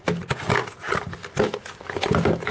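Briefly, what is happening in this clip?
Hands handling a white cardboard gift box and its paper contents.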